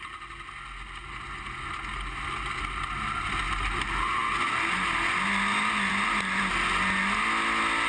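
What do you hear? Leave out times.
Dirt-track race car engine running hard at racing speed, heard from the cockpit with a loud, dense roar.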